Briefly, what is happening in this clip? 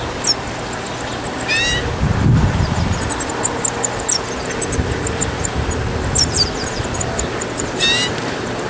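Nestlings begging in the nest: bursts of rapid, high-pitched cheeps.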